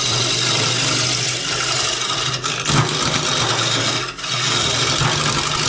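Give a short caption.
Wood lathe running with a steady motor hum while a gouge cuts a spinning cedar bowl blank.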